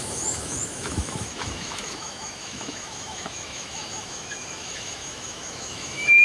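Steady chorus of insects with a high pulsing buzz, and near the end a single loud whistled bird call that holds its pitch and then slides down.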